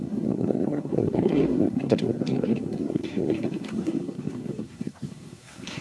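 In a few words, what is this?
rifle shot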